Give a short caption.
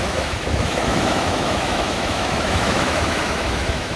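Small ocean waves breaking and washing up on a sandy shore, with wind buffeting the microphone.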